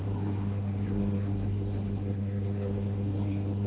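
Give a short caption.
Steady low electric hum of a reef aquarium's pump equipment, unchanging throughout.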